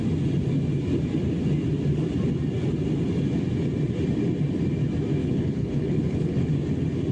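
Steady, low-pitched cabin noise of a jet airliner in flight: engine and airflow noise heard from inside the cabin.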